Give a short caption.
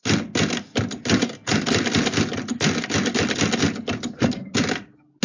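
Typebar typewriter typing: quick runs of key strikes broken by short pauses.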